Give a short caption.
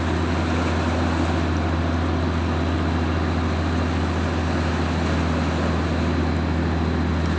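Boat engine running with a steady low drone and a few steady humming tones above it, under a light wash of water and wind noise.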